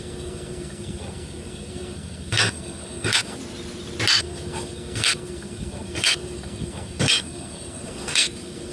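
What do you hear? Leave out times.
A brief hiss as the hot machete tang burns into the wooden handle, over a faint steady hum.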